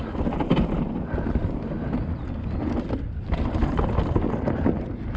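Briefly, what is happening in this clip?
Mountain bike riding down a dirt forest singletrack: knobbly tyres rolling and skidding over dirt and roots, with frequent knocks and rattles from the bike over bumps and wind buffeting the microphone.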